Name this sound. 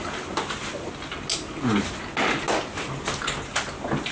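cutlery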